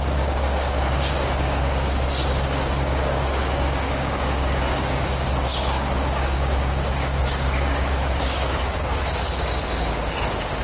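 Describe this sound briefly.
Insects trilling in a steady, high-pitched chorus.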